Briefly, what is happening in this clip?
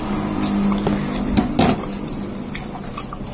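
A person chewing and eating with her fingers.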